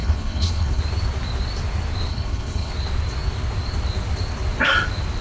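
Night ambience: a dog barks once in the distance about four and a half seconds in, over a steady low rumble and a faint high insect trill.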